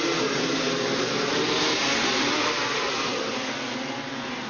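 A pack of off-road racing motorcycles running at high revs together, a dense mix of many engines. It swells about two seconds in, then slowly fades.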